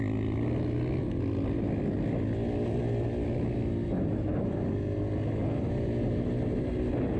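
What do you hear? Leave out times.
Dirt bike engine running under load, heard close from the bike itself, its pitch rising and falling as the throttle opens and closes.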